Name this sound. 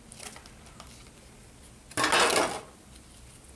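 plastic packaging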